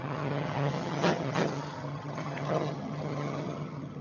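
A vehicle engine running, with two sharp bangs about a second in, a fraction of a second apart.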